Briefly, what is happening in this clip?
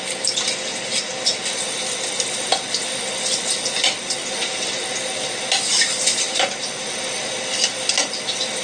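A thin stream of tap water runs steadily onto a wooden cutting board. Scattered sharp taps come from the knife and fish being handled on the board.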